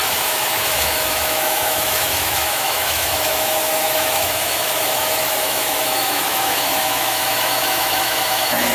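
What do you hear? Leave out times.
Hart Pro bagless upright vacuum cleaner running steadily as it is pushed over a tile floor.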